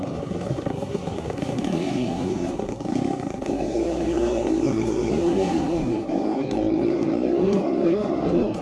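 Dirt bike engine running, fairly steady at first, then revving up and down repeatedly from about halfway through as the throttle is worked.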